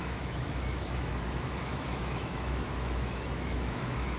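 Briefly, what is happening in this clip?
Steady low outdoor rumble, with no distinct event standing out.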